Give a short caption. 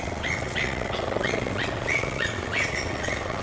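Steady low hum of outdoor city ambience, traffic and building machinery.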